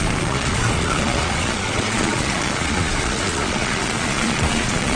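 Water running and splashing steadily into a garden fish pond, an even rushing hiss.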